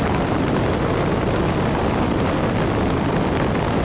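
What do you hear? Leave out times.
Steady wind noise and road rumble from a motorcycle cruising at highway speed, buffeting a camera mounted behind the fairing.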